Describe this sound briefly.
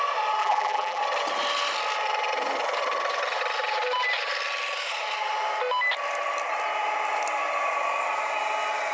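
Small electric drive motors and gearboxes of radio-controlled model fire engines and a model wheel loader whining and grinding as they drive past, over a two-tone siren from a model's sound module that switches between two pitches.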